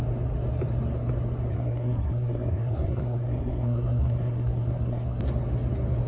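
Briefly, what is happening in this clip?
A steady low hum of background machine or room noise. A few faint light clicks come from small metal and rubber parts being handled.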